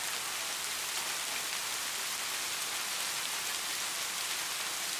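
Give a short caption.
Steady, even rain falling, a dense continuous patter of drops.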